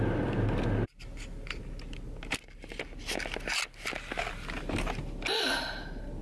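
Steady low hum inside a car cabin that cuts off abruptly just before a second in. It is followed by scattered clicks, rustling and knocks from handling the camera and clothing, with a brief voice sound about five seconds in.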